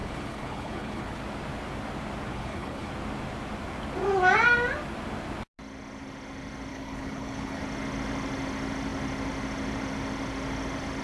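Graphics card cooling fans at idle, heard close up. The MSI Twin Frozr II's twin axial fans give a steady soft whoosh, and a cat meows once, briefly, about four seconds in. A little before halfway it cuts to the reference GTX 560 Ti cooler's blower fan: a steady whir with a low, even hum that swells slightly at first.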